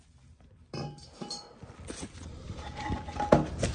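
Metal boiler parts being handled: a run of light clinks and scrapes with short metallic ringing, starting about a second in, with a couple of sharper knocks near the end.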